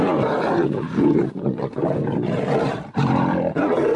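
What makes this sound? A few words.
tiger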